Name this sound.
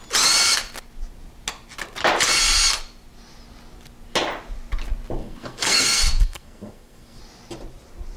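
cordless drill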